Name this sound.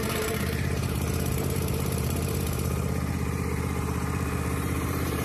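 lawn mower engine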